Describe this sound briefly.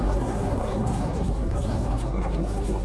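A sport prototype race car's engine at full race pitch as it comes up the hill.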